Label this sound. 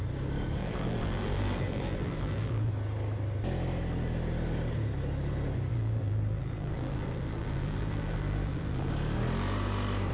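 ATV engine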